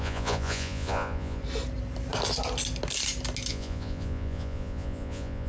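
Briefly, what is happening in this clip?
Small metal objects and tools clinking and clattering on a workbench as they are handled.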